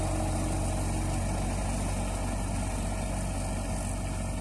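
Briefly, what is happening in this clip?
Self-propelled swather cutting spring oilseed rape, its diesel engine and header running steadily.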